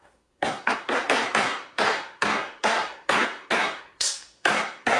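Flamenco shoes striking a plywood floor in zapateado footwork: a quick run of sharp, even taps, about four a second, starting about half a second in.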